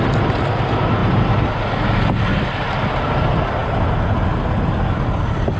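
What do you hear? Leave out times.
Semi-truck diesel engine idling: a steady low rumble and hum that holds at an even level throughout.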